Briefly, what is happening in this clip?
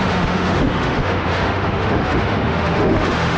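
Car engine and road noise under heavy wind buffeting on the microphone; the engine's pitch climbs several times, dropping back between climbs, as the car accelerates through the gears.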